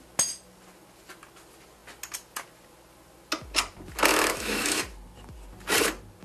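Cordless power wrench with a 17 mm socket spinning a nut off the engine's top mount: one run of about a second just past the middle and a shorter burst about a second later, the loudest sounds here. Before it, light metal clicks as the socket is fitted onto the nut.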